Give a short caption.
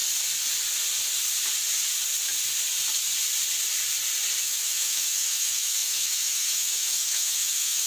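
Cubed pork with garlic and onion sizzling steadily in a hot non-stick wok as it is sautéed, with a few light scrapes of a wooden spatula stirring it.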